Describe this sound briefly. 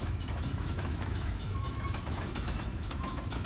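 Freight cars of a passing train rolling by: a steady heavy rumble of steel wheels on rail, with irregular clicking over the rail joints and a few brief high squeals.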